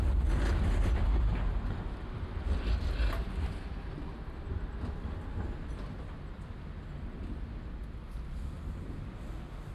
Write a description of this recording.
strassen- und bahnverkehr am stärksten befahrenen platz von köln - aufnahme: morgens, soundmap nrw: